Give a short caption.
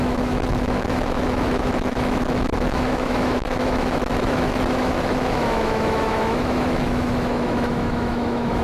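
A foam FPV model plane's motor and propeller running in flight, heard through its onboard camera: a steady drone under heavy wind rush on the microphone.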